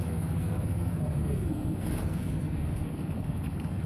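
Diesel engine of a Scania L94UB city bus running, heard from inside the passenger cabin. A short whine falls in pitch about one and a half seconds in.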